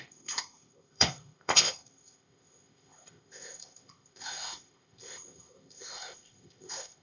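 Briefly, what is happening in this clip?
Steel spoon scraping and knocking against a stainless-steel mesh sieve and steel bowl while working thick tamarind-jaggery chutney through the strainer.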